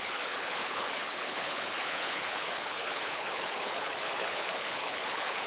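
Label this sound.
fireworks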